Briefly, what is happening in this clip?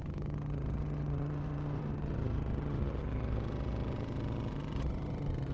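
Harsh buzzing noise from a mute film print with no recorded sound.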